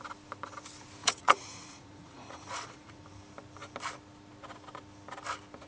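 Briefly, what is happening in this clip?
Pencil scratching across paper in many short, irregular strokes as a freehand sketch is drawn.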